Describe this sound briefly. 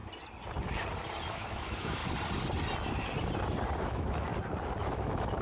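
Metal clicks and scraping of safety carabiners being handled on a steel safety cable.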